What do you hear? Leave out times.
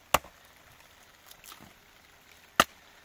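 Small hammer striking a long split wooden pole: five sharp blows in quick succession, a pause.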